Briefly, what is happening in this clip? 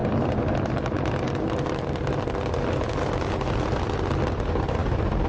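Space Shuttle Discovery's two solid rocket boosters and three main engines firing in ascent: a loud, steady rocket rumble full of dense crackle.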